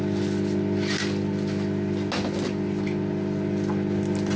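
Steady electrical hum of a running kitchen appliance, with a few light handling knocks and one sharper knock about two seconds in.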